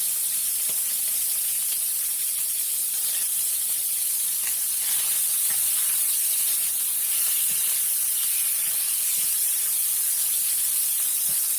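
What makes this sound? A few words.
frying food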